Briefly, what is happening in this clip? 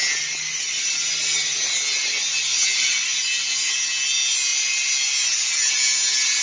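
Handheld angle grinder cutting into a metal pipe, running steadily under load.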